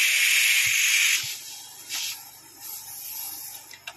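Compressed air hissing out of an oxygen concentrator's nebulizer outlet. It cuts off about one and a half seconds in, and two short, fainter hisses follow.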